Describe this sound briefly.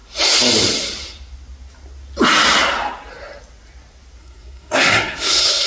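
A man breathing hard and forcefully through a heavy set of incline dumbbell presses.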